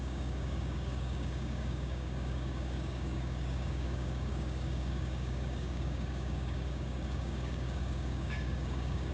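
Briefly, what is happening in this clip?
Engine of a truck-mounted borewell drilling rig running steadily.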